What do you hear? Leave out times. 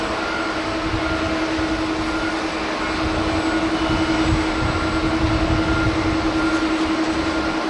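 Boeing 787's jet engines running at taxi power, a steady whine over continuous engine noise, with gusty wind rumbling on the microphone.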